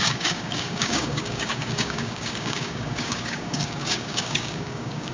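Sheet of paper crinkling and rustling in a string of short, irregular rustles as hands press and handle a piece of cookie dough wrapped in it.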